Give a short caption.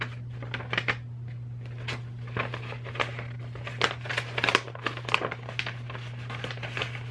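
Folded sheets of printer paper being unfolded and handled.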